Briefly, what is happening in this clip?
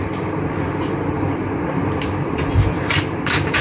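Light plastic clicks from double-ended brush pens knocking against each other and their plastic case as one pen is picked out and handled.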